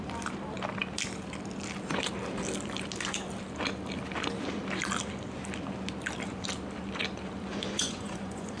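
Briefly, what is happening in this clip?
Close-miked eating of puri and paneer butter masala: chewing with many sharp wet mouth clicks and crunches spread throughout, over a steady low hum.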